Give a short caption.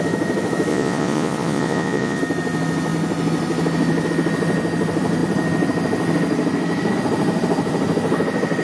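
Helicopter engine and rotor noise heard from inside the cabin.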